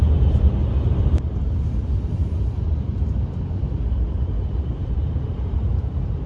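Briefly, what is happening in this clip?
Steady low rumble of a Hayabusa Shinkansen's passenger cabin heard from inside while the train runs.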